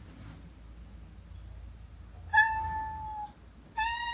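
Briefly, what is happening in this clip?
Domestic cat meowing.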